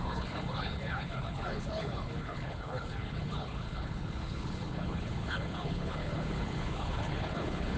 Chongqing Market, Banqiao Dist. - Traditional Taiwanese Markets
Traditional Taiwanese Markets, vendors peddling, traffic sound
Banqiao District, 重慶路290巷38號, 30 April 2017